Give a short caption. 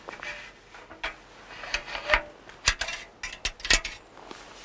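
Handling of a metal box-type marten kill trap as a dead pine marten is pulled out of it.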